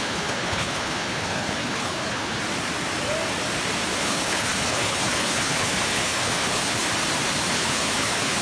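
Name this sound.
waterfall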